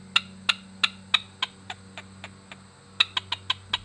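P.S. Olt B10 bellows squirrel call tapped against the palm, giving a run of sharp barks about three a second that start loud and fade. After a short pause near the three-second mark a new loud run begins. This is the squirrel alarm-call cadence: aggressive at first, then tapering.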